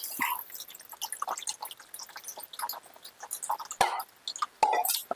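Dry fish curry boiling in a metal pan, its bubbles popping and plopping irregularly. A sharper knock comes about four seconds in.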